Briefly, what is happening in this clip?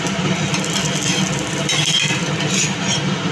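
Egg-stuffed chapati frying in ghee on a dosa tawa, a steady sizzle.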